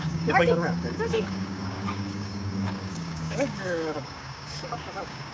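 Short bursts of speech from a video played back at double speed, over a steady high chirring of crickets.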